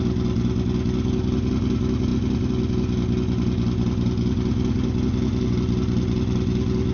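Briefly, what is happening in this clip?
Turbocharged BMW S38 straight-six engine running at a steady idle.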